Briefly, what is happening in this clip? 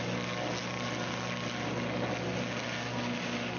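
Tractor engine running steadily under load, driving a tractor-mounted Posch post peeler as bark-covered eucalyptus logs are fed through its rotating peeling head.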